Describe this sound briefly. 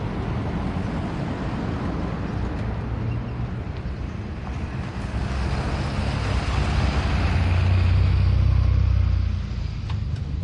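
Road and engine noise of a moving vehicle heard from on board, a steady rumble with traffic around it. It swells louder.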